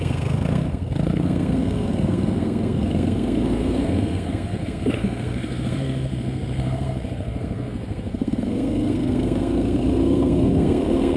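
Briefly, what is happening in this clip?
Dual-sport motorcycle engine running under way as the bike is ridden.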